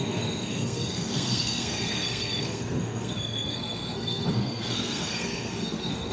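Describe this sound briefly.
A JR 203 series electric commuter train runs along the platform close by, its wheels clacking over the rail joints.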